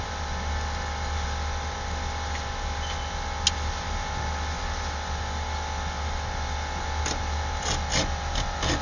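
Steady low electrical hum, with a single click about three and a half seconds in. From about six and a half to eight and a half seconds in come a handful of short, scratchy rasps as a utility razor knife slices through two overlapping layers of carpet-style headliner at a seam.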